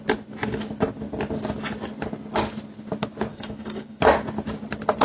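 A small knife blade cutting around the plastic at the end of a Trustfire battery cell, by its protection circuit board: a run of small irregular clicks and scrapes, with a few sharper snaps about two and a half seconds in and near the end.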